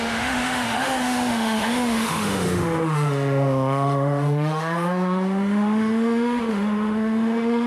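Rally car engine run hard on approach, its note falling as the car brakes into a tight bend about two and a half seconds in, then rising again as it accelerates out and away.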